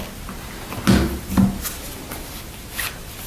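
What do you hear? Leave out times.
Handling noise from two BlackBerry phones being picked up, set down on a tabletop and slid into fabric pouches: scattered clicks, knocks and rubbing.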